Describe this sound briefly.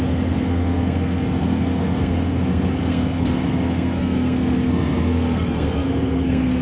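Diesel engine of a single-decker bus, heard from inside the passenger saloon, running with a steady drone.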